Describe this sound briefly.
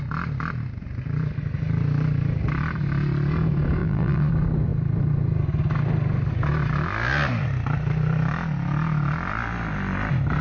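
Yamaha YFZ450 quad's single-cylinder four-stroke engine running and revving as it is ridden on loose sand.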